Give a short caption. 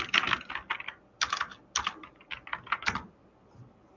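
Typing on a computer keyboard.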